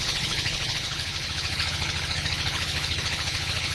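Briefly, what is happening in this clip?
Bandsaw mill cutting through a teak log.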